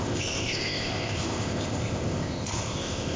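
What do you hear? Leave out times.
Badminton rally: rackets striking a shuttlecock in sharp, repeated pops and court shoes squeaking on the floor, echoing in a large hall over a steady hum.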